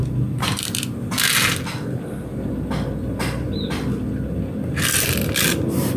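Handling noises from a spring-powered airsoft M1A rifle: a run of irregular clicks and scraping rattles of its plastic and metal parts. The longest, loudest rasps come about a second in and again about five seconds in.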